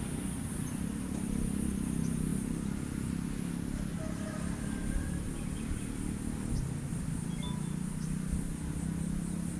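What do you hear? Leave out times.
Mountain bike rolling down a concrete path: a steady low rumble of tyres on the surface, with a few light clicks from the bike. A steady high-pitched buzz runs over it.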